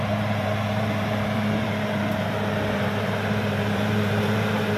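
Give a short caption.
Caterpillar D6R XL bulldozer's diesel engine running steadily at high speed while the blade pushes soil.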